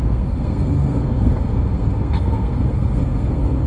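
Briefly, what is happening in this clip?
Steady low road and engine rumble inside a moving car's cabin.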